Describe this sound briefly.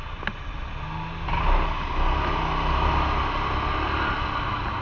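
Motorcycle engine running while riding, with wind noise over the microphone.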